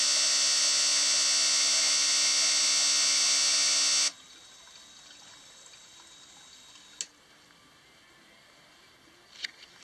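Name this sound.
fuel injector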